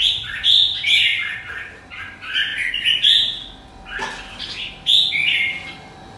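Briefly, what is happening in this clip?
Red-whiskered bulbul singing.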